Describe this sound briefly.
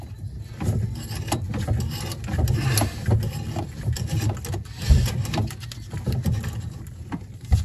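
Pliers wrench working the nut of a braided supply line on a chrome angle stop valve: scattered light metal clicks and rubbing over irregular low handling bumps.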